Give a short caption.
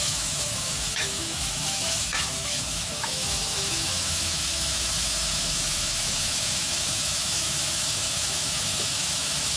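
Cubed pork belly and chopped aged kimchi sizzling in perilla oil in a pot while being stir-fried with a spatula, with a few sharp clicks of the spatula against the pot.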